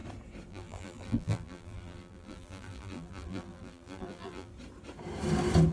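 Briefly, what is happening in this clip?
Handling noises.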